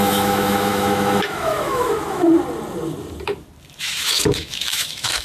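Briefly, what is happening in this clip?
A small electric motor hums steadily.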